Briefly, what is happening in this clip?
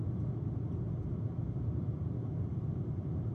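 Steady low rumble of a Boeing 777-200 in flight, its engine and airflow noise heard inside the cabin beside the wing.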